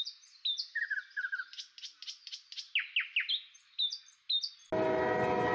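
Birds chirping and trilling in quick, repeated calls. About five seconds in, a steady train horn sound cuts in suddenly and holds as the loudest sound.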